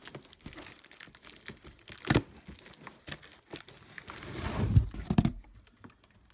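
Large cardboard box holding a poly dump cart being tipped and handled, the cardboard rustling and scraping, with a sharp knock about two seconds in and two heavy thuds about four and a half seconds in.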